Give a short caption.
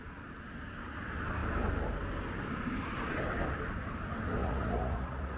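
Motor traffic passing on a town street.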